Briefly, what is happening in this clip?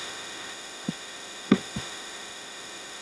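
Computer mouse clicks.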